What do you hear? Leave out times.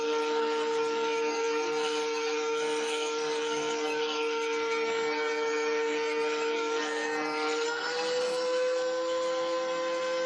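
DeWalt benchtop thickness planer running with a loud, steady whine while planing red oak boards.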